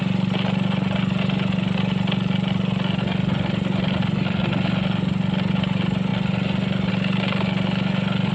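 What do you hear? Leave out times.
Motorcycle engine running at a steady speed while riding, an even drone with no change in pitch.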